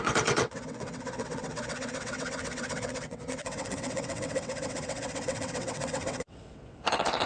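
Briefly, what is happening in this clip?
A small power tool running with a fast rattling beat.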